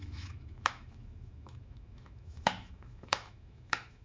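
A homemade pop-it of heat-formed plastic placemat clicking four times, irregularly spaced, as its moulded dome is pressed and pops through.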